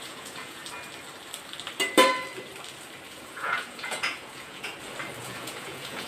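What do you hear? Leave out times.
Sliced onions sizzling in oil in a metal kadai, frying until they brown.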